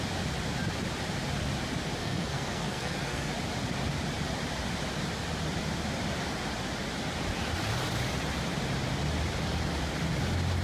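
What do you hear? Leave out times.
Steady roar of the Iguazu Falls cascades and churning river water, with gusts of wind on the microphone.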